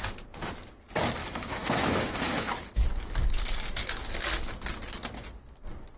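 A Topps Chrome baseball card pack wrapper crinkling and tearing open by hand, in several irregular bursts.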